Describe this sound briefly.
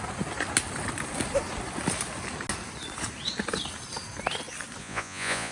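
Footsteps and rustling through dense undergrowth: leaves brushing and twigs cracking irregularly.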